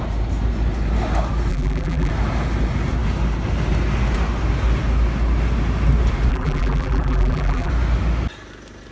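Road noise inside a car cruising on a motorway: a steady low rumble of tyres and engine that cuts off suddenly near the end.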